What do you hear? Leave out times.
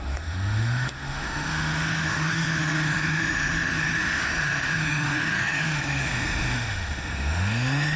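Husqvarna 3120, a big two-stroke chainsaw, run up to full throttle and held there while cutting into the base of a large tree trunk, in three long bursts.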